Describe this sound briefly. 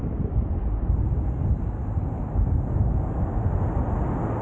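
City street ambience.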